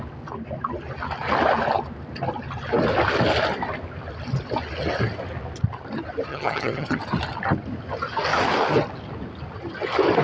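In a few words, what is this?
water lapping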